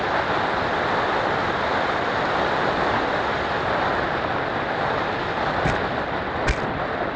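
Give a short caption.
Steady rush of wind noise on the FPV plane's microphone, with no motor tone.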